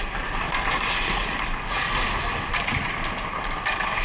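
Ice hockey play in a rink: a steady hiss of skate blades on the ice, broken three times by sharp clacks of stick and puck.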